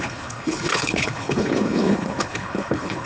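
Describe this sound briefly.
Hands working a part loose inside the plastic HVAC heater box under a Ford Super Duty's dashboard.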